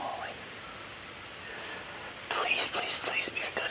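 A man whispering: a quick breathy run of hushed words in the second half.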